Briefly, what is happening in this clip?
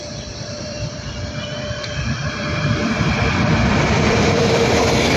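Electric multiple unit passenger train passing on the main line.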